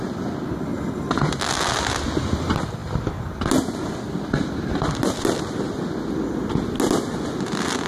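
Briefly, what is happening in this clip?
Aerial fireworks display.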